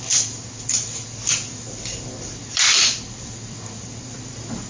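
Adhesive tape being pulled and torn in short rasps, three about half a second apart, then a louder double rasp about three seconds in.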